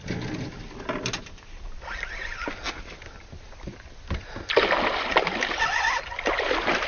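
Hooked redfish splashing and thrashing at the water's surface beside the boat, starting about five seconds in, after a stretch of scattered small knocks and clicks.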